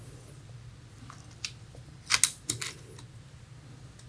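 A few light mechanical clicks from the .30 cal FX Wildcat MKIII air rifle's action being worked before a shot: a faint click about one and a half seconds in, a cluster of sharper clicks about two and a half seconds in, and a couple more near three seconds.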